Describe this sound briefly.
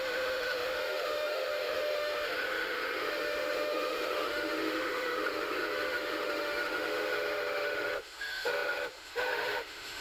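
Chime steam whistle of Pere Marquette 1225, a 2-8-4 Berkshire steam locomotive, blowing a series of blasts: a long blast, two short ones.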